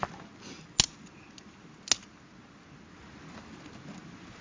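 Crumpled newspaper rustling briefly at the start, then a few short sharp clicks, two of them loud and about a second apart, from handling paper and kindling in a steel fire pit.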